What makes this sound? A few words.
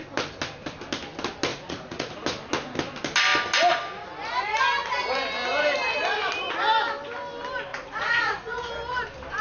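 focus mitts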